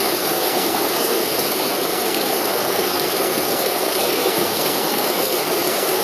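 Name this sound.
rain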